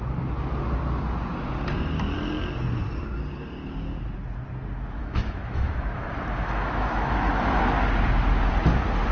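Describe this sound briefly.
Motor vehicle engines running amid road traffic noise, swelling several times as vehicles pass or speed up.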